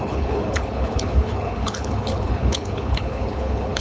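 Close-miked chewing of a beef-filled baked flatbread (huoshao) soaked in chili oil, with irregular sharp mouth clicks over a steady low hum.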